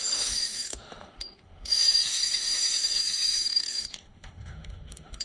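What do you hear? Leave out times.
Spinning reel buzzing as it is cranked to bring in a hooked fish.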